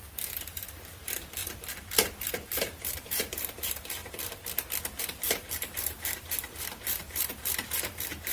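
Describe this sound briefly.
Hand ratchet wrench clicking in quick runs as bolts are worked loose on a car door hinge, over a steady low hum.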